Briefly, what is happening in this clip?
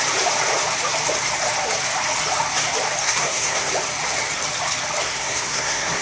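Steady rush and splash of water churned at the surface of a half-full reef tank by its return outlets as the water circulates.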